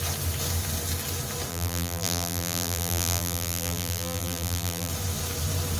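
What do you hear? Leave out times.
Tomato-and-spice masala sizzling in hot oil in an aluminium kadai as it is sautéed down, with a steel spatula stirring and scraping the pan. A steady low hum runs underneath.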